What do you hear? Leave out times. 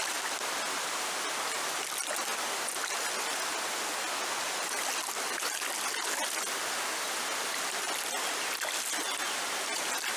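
Shallow river water running over a cobble bed, a steady rushing with a few brief louder spatters.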